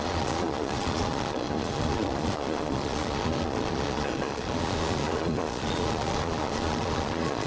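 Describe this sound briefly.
Diesel railcar running along jointed single track, heard from inside the cab: a steady engine and running drone with repeated clickety-clack of the wheels over rail joints.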